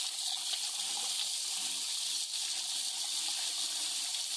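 Running water, a steady rush with no break.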